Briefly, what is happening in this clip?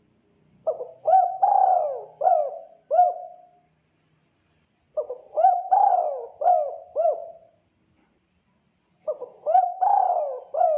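Spotted dove cooing.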